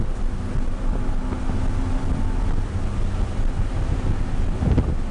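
BMW E90 330i's straight-six engine pulling hard at about 5,000 rpm under acceleration, heard from inside the cabin mixed with heavy wind and road noise.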